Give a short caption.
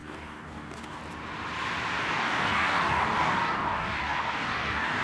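A car passing on the road close by.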